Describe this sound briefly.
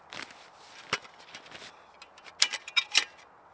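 Scattered sharp clicks and clacks of gear being handled as a collapsible snow shovel is pulled from a backpack and its shaft fitted into the blade.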